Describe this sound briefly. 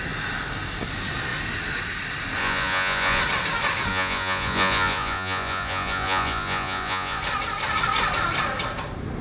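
Graco airless sprayer's gun spraying with a steady high-pressure hiss.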